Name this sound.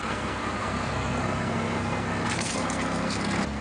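machinery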